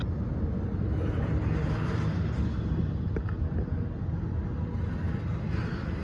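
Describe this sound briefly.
Double-stack intermodal freight train passing close by: the loud, steady rumble and clatter of steel wheels on rail under loaded well cars.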